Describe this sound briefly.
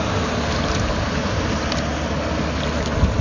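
Tractor engine running steadily.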